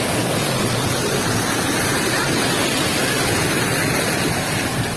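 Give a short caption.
Small surf washing onto a sandy beach, mixed with wind buffeting the phone's microphone.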